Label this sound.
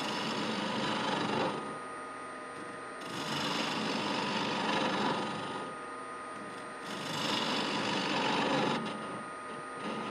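wood lathe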